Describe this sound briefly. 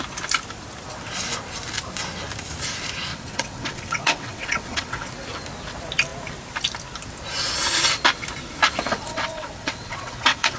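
Chopsticks clicking and scraping against a plate of food, with soft chewing; sharp clicks come now and then, a few of them louder.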